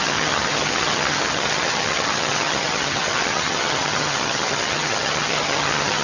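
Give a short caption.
Heavy rain pouring steadily, a dense, even hiss with no thunderclaps.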